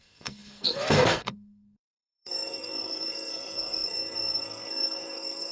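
A faint click, then a single loud short hit about a second in. After a moment of silence comes a steady drone with fixed high ringing tones over a low hum.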